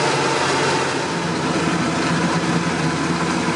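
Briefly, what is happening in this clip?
Tractor engine and trailed four-row AVR Apache potato harvester running steadily while lifting potatoes, its elevators and webs adding a constant mechanical clatter. The mix of engine and machinery changes abruptly several times.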